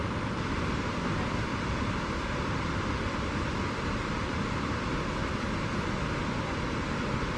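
Snoqualmie Falls, a 268-foot waterfall, giving a steady, unbroken rush of falling water.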